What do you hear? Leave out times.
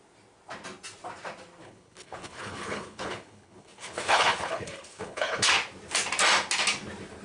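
Kitchen handling noises: a wooden rolling pin knocking on a wooden table as pie crust is rolled up on it, and a thin aluminium foil pie pan rattling as it is moved and set down.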